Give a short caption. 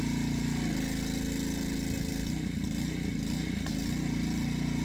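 Honda GCV200 single-cylinder engine running a Craftsman pressure washer after its carburetor jet was cleaned. The engine note changes several times as the pump load shifts.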